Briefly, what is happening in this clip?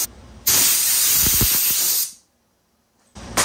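Compressed-air blow gun hissing steadily as it blows scuffing dust off a sealer-primed sheet-metal panel.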